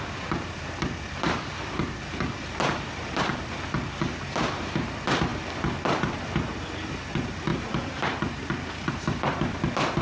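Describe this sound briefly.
Fireworks.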